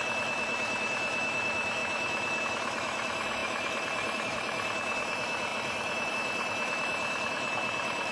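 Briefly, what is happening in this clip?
Tamiya Spray-Work airbrush compressor running steadily, an even mechanical noise with a constant high whine.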